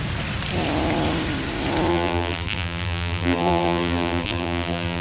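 A cat growls low over its raw fish while eating, in two long spells with a short break just past halfway. Two sharp clicks come during it, the louder one in the break.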